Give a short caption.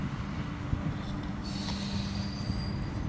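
Bluebird diesel railcar running past on the rails, its wheels giving a high squeal.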